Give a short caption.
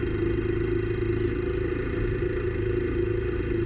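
Motorcycle engine running at a steady road speed, with wind rumble on the microphone.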